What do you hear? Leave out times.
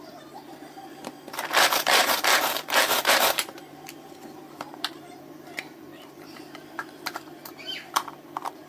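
Plastic handling of a Pigeon pull-cord hand chopper.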